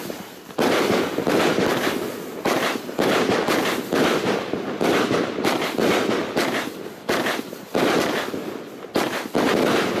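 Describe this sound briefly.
Firework cake (Funke Blitzgewitter battery) firing shot after shot in quick succession: tails rising and loud titanium bursts of strobe-star bouquets, one on top of the next.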